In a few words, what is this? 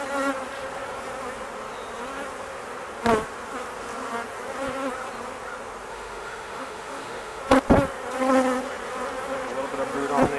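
honeybees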